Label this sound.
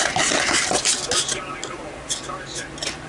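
trading cards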